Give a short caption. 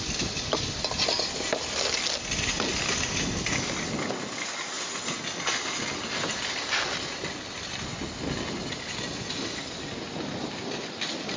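Spray-paint work on a canvas.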